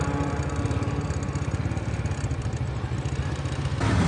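A small engine running steadily, a low hum with a fast, even pulse.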